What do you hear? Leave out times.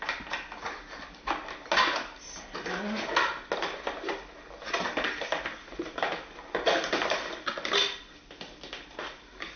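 Hard plastic metal-detector parts clattering and knocking on a tabletop and against a cardboard box insert as they are lifted out, with cardboard rustling between irregular sharp knocks.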